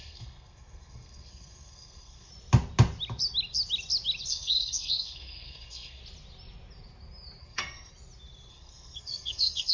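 Two sharp knocks in quick succession, a spatula against the stainless steel pan, and one more knock later. Between and after them, birds chirp in quick repeated runs.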